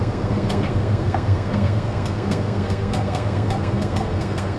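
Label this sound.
computer clicks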